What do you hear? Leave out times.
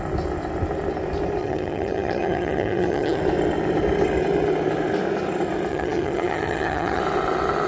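Engine-like running sound of RC scale construction models, a 6x6 truck and a hydraulic wheel loader, as the loader works onto the trailer: a steady drone.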